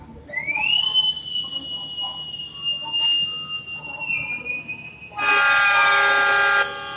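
A high, shrill whistle rises and then holds for about four seconds. It is followed by the CC 206 diesel locomotive's horn: a loud chord of several notes for about a second and a half, which then carries on quieter. This is the departure signal and the train's answering horn as it sets off.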